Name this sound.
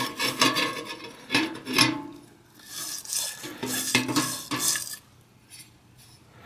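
scrub brush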